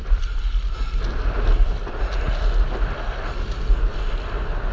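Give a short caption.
Wind buffeting the microphone as a steady low rumble, over sea water sloshing and splashing around a stand-up paddleboard moving through small choppy waves, with a few louder splashes.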